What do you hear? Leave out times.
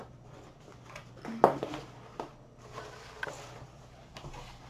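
A rolled diamond-painting canvas with its plastic cover film being unrolled and smoothed flat on a wooden table: rustling and crinkling of the stiff sheet.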